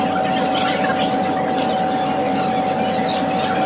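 A steady, single-pitched whine that holds one unchanging tone, over restaurant background noise with faint clinks of cutlery.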